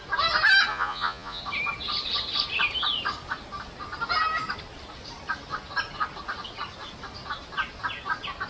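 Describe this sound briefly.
Nightingales calling at the nest.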